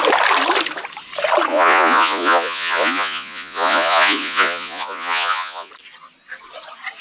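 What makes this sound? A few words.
water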